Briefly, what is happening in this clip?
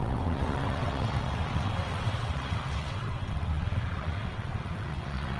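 Steady low outdoor rumble.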